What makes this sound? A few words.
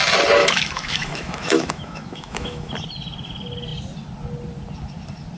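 fishing tackle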